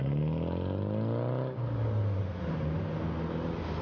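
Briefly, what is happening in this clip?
Modified sports cars accelerating away one after another, each engine revving up with rising pitch and dropping at the gear changes.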